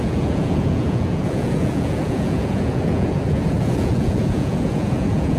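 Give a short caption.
Steady rush of ocean surf breaking and washing over a rocky shoreline on a strong incoming tide.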